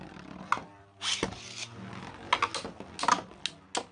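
Two 3D-printed Beyblade spinning tops whirring on the floor of a plastic Beyblade stadium, a steady hum broken by several sharp clacks as they strike each other and the stadium.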